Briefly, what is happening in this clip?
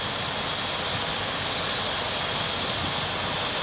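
Engine fitted with a GEET fuel processor idling steadily, heard close up under the hood as an even, strong hiss, with a few faint bumps.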